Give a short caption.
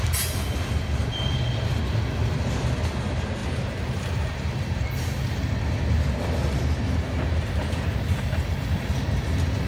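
CSX manifest freight train's cars, covered hoppers and a tank car, rolling past with a steady low rumble and wheels clacking over the rail joints.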